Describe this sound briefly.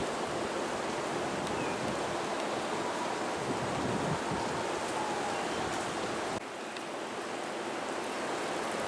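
Rain and rushing floodwater: a steady hiss of falling rain and running water.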